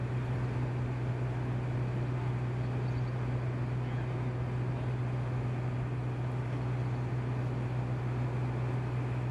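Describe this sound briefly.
A small engine running steadily at constant speed, giving a loud, even low drone that does not change.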